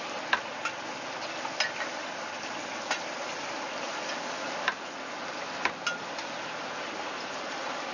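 Food frying in oil in a wok over a gas burner: a steady sizzle, with a few sharp clicks and knocks scattered through it.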